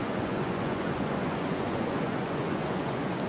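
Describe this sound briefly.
Steady rushing hiss.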